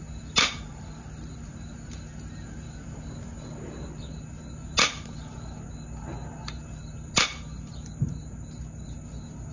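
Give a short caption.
Copper-tipped pressure flaker pressing flakes off the edge of a jasper preform.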